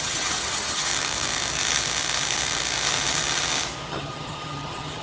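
MIG welding arc running with a steady hiss and crackle as the wire feeds, laying a fillet weld bead. It cuts off abruptly about three and a half seconds in, as the welder releases the trigger.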